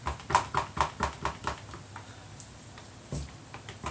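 A run of light, quick knocks, about four a second, then a few more near the end: a stirrer knocking against the sides of a plastic jug while soap mixture is stirred.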